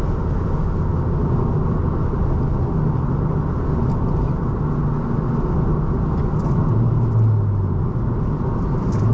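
Cabin noise of a 10th-generation Honda Civic Si cruising at highway speed: a steady rumble of road and wind noise under a low engine drone that wavers slightly.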